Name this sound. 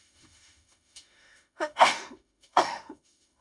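cough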